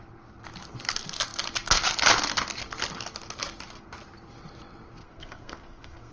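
Trading cards and their packaging being handled and flipped through: a burst of rustling and crinkling about half a second in, then scattered small clicks and taps.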